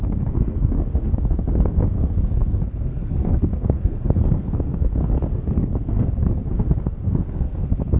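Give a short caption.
Wind buffeting the camera microphone during a tandem paraglider flight, a steady low rush.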